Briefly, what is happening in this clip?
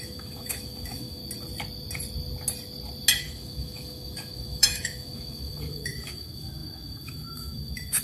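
A metal fork scraping and clinking against a ceramic plate while noodles are eaten.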